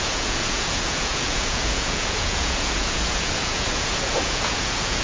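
Steady hiss of the microphone's background noise, unchanging throughout.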